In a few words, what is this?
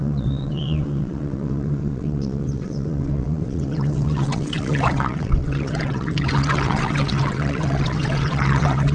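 water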